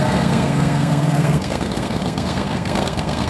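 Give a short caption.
Outboard motors of small race powerboats running steadily at low speed.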